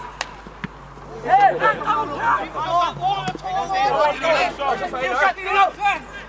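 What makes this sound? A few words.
shouting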